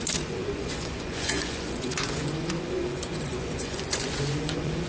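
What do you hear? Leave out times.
Sparse, faint metallic clicks and taps of watchmaking tools on small parts of a Valjoux 7750 movement.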